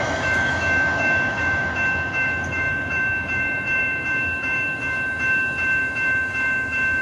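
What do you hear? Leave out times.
Railroad crossing warning bell ringing in a steady pulsing beat over the fading rumble of a freight train that has just cleared the crossing.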